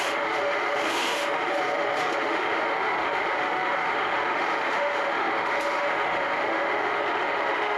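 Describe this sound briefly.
K-60 sectional sewer machine running steadily with a constant hum, its spinning 7/8-inch cable rubbing and rasping as it is worked through the drain line.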